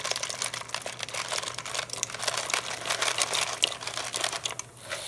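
Dried trottole pasta pouring from a plastic container into a pot of boiling water: a dense rattle of many small hard pieces clattering, which thins out about five seconds in.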